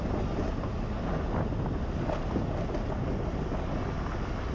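Steady wind buffeting the microphone of a motorcycle riding a dirt track, with the engine running underneath.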